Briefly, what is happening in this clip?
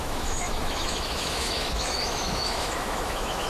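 Footsteps of a hiker walking a woodland path.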